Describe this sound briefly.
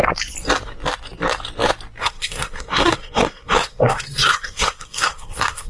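Close-miked crunching and chewing of ice with pomegranate seeds frozen into it.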